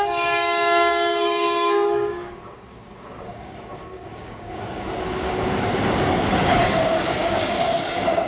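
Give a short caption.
Colas Rail Class 70 diesel locomotives approaching.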